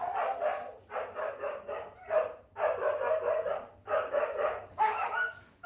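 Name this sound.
dog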